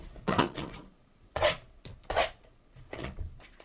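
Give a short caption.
Trading-card hobby box and its packs being handled and opened on a tabletop: a run of about six short rustles and knocks of cardboard and wrapper.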